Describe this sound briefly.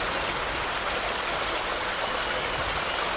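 Shallow stream running over gravel: a steady rush of water.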